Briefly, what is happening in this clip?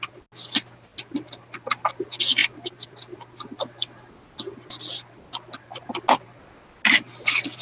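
Paper being handled and a torn paper edge dabbed and rubbed with an ink pad: a run of small ticks and brief scratchy rustles.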